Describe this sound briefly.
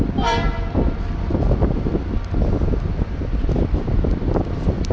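A Metro-North M8 electric multiple-unit train rolls in over switches, its wheels rumbling and clicking.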